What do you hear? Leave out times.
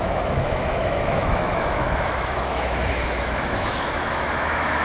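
City transit bus approaching and passing close by, its engine and tyre noise growing steadily louder.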